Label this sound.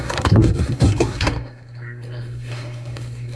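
knocks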